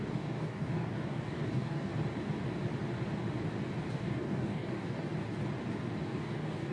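Steady, even roar of an airliner in flight, heard from inside the cabin, with most of its weight in a low rumble.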